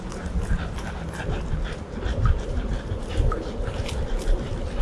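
A Staffordshire bull terrier panting as it trots on a leash, with short irregular breaths. Underneath is a steady low rumble of longboard wheels rolling on asphalt.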